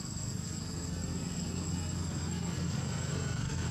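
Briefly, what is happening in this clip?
Insects droning steadily at a high pitch.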